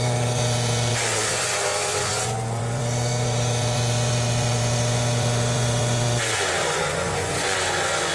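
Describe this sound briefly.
Truxor DM 5000's engine driving its hydraulic wood chipper. The engine pitch dips and recovers several times as branches are fed in, with stretches of loud shredding noise from the rotor.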